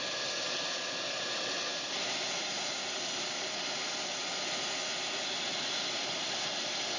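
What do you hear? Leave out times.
F-16 fighter jet's General Electric F110 turbofan running at idle on the ramp: a loud, steady jet rush with a faint high whine.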